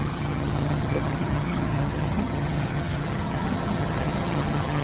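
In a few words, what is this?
generator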